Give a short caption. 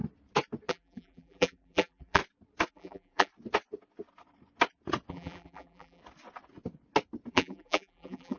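Manual staple gun firing staples through a plastic tarp into wood.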